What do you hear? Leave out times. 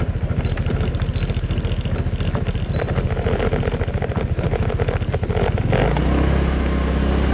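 Honda PCX scooter's single-cylinder engine running under the riders on a bumpy dirt forest track, with a fast low pulsing.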